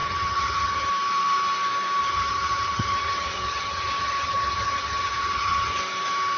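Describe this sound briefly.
Handheld hair dryer blowing steadily, a constant rush of air with a thin high whine.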